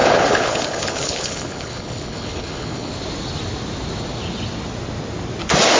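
Colt LE6940 AR-15 rifle in .223 firing: the echo of a shot dies away over the first second or so, then a second sharp shot near the end, the loudest sound, with its echo trailing off.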